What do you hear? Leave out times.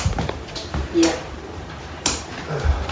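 Handling noise of a handheld camera being moved about.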